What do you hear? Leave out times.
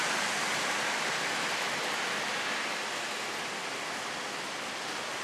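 O-gauge model coal train rolling on three-rail track: a steady whirring rush of metal wheels on the rails.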